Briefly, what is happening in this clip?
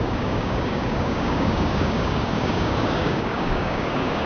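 Ocean surf breaking and washing over and around shoreline rocks, a steady rushing wash, with wind buffeting the microphone.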